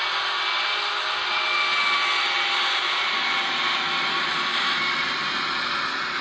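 Model diesel locomotive running along the track: a steady whir from its small electric motor and wheels on the rails, with a faint thin whine that wavers slightly in pitch.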